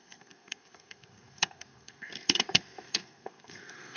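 Hard plastic parts of a Transformers Siege Springer action figure clicking as they are folded and pressed into place by hand: scattered light clicks, with a quick louder cluster of clicks about two and a half to three seconds in.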